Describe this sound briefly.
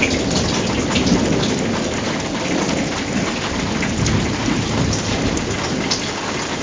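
Thunderstorm: steady rain falling, with thunder.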